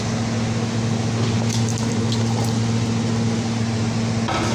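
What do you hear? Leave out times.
Kitchenware clatter as chopped chayote is tipped from a bowl into a pan of simmering chicken broth.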